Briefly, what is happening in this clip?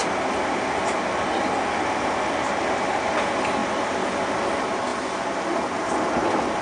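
JR Central 211 series electric multiple unit running along the line, heard from inside the leading car.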